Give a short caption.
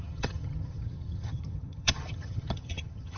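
Rustling and handling noise as eggplant leaves are brushed aside by hand.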